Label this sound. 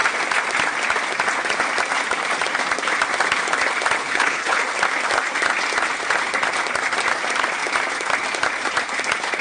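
audience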